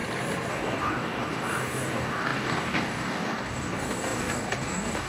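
Street ambience with scattered faint voices of passers-by; a low rumble comes in about three and a half seconds in, with a thin high whine over it briefly.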